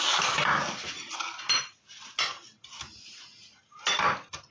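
A metal spoon scraping and clinking against a bowl while stirring glaze: a scrape at the start, a couple of sharp clinks, and another scrape with a clink about four seconds in.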